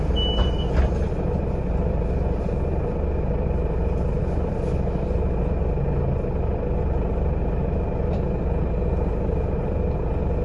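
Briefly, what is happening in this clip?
Inside a Solaris Urbino 18 articulated city bus.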